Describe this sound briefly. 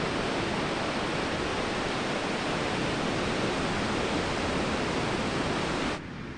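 Large hurricane-swell surf breaking and washing in: a steady rushing noise of whitewater.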